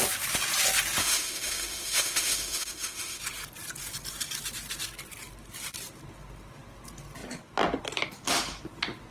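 Plastic food glove crinkling and squishing against sticky marinated pork in a glass container, with soft scraping. Then the clip-lock lid's latches snap shut: several sharp clicks in the last two seconds, two of them loud.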